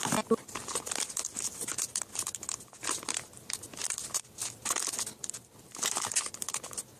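Clear plastic packaging bag crinkling and rustling in quick, irregular bursts as it is handled and opened and the boxed product is pulled out.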